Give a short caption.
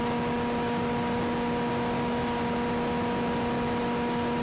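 Constant hiss with a steady hum of several evenly spaced tones that never changes pitch, as carried by the FPV plane's analog video-downlink audio.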